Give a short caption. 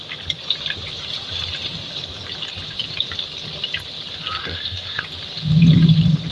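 Breaded chicken drumsticks shallow-frying in hot oil, a steady faint sizzle with scattered small pops and crackles as the pieces are turned with tongs.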